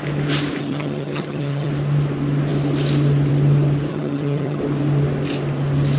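Steady low engine hum that drops out briefly a few times, with a few faint clicks and rustles over it.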